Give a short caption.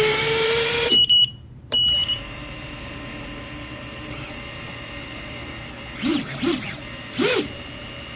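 Brushless quadcopter motor with no propeller, driven by its ESC: it whines as it spins up.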